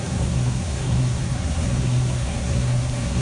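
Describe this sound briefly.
Twin piston engines and propellers of a Piper PA-31 Navajo droning steadily in cruise flight, heard inside the cockpit.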